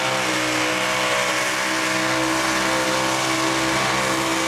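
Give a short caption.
Mini modified pulling tractor's engine at full throttle pulling the weight sled. The revs climb quickly at launch and hold steady and high.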